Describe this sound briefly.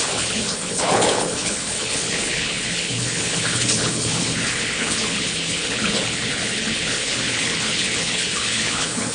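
Shower running.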